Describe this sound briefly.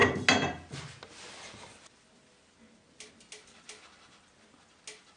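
Steel tube chair frame being handled and worked on a wooden workbench.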